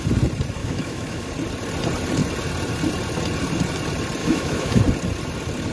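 Truck engine idling, heard from inside the cab as a steady low rumble, with a couple of brief low thumps.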